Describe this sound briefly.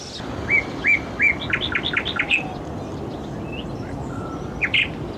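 Roosters crowing: about six separate long crows that rise and fall in pitch. Between the crows come quick runs of short, high, repeated calls.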